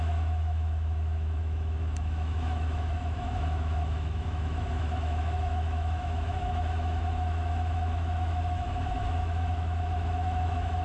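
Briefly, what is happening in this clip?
Vehicle driving, a steady low engine and road drone with a constant whine above it.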